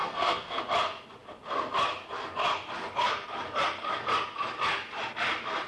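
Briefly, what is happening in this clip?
Handsaw cutting through the protruding end of a wooden axe handle, leaving it proud of the axehead.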